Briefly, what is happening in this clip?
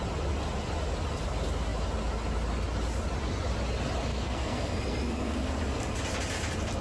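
Heavy truck running with a steady, loud, low rumble.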